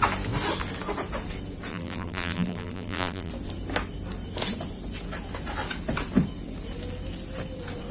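Crickets chirping steadily, with scattered soft knocks and rustles of plastic-wrapped packages being handled and stacked into a car's cargo area.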